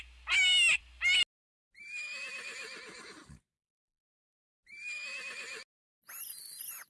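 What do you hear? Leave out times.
Horses neighing.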